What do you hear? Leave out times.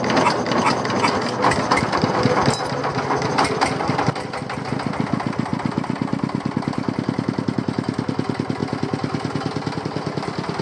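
Hand-cranked single-cylinder stationary diesel engine starting and running, belt-driving a feed grinder that is mincing fish mixed with rice bran.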